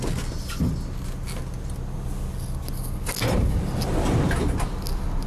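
MBTA subway train standing at a station platform: steady low hum of its onboard equipment, with scattered clicks and a short rush of noise about three seconds in.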